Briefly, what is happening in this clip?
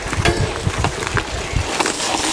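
Gravel bike ridden over a rough trail: a rushing rumble of tyres and air with many sharp clicks and rattles from the bike.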